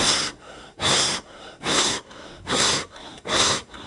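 A man blowing hard, repeated puffs of breath onto a small wooden thaumatrope to set it spinning. There are five strong blows a little under a second apart, with quicker, quieter breaths drawn in between.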